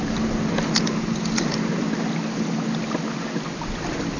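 Open-water lake ambience: light wind and water lapping, with a faint steady low hum and a few small ticks about a second in.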